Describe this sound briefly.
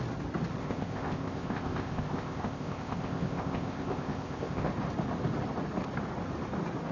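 A boat pushing through broken ice: a loud, steady rumble with a dense crackle of ice floes grinding and breaking against the hull.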